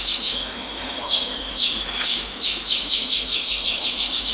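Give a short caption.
Field recording of birds and insects.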